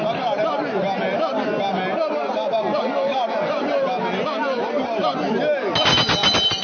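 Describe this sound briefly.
Many voices praying aloud at once, overlapping and unbroken.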